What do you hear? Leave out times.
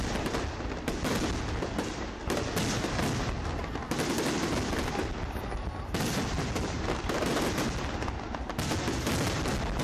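Large fireworks display at its climax.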